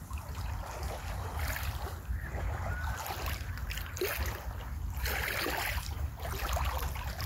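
Small lake waves lapping against the stones of the shore, faint, under a steady low wind rumble on the microphone, with a faint click about halfway through.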